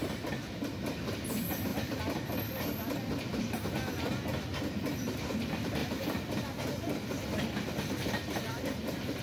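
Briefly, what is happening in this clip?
Pakistan Railways goods train's covered freight wagons rolling past: a steady rumble of steel wheels on rail with a clickety-clack as the wheels cross the rail joints.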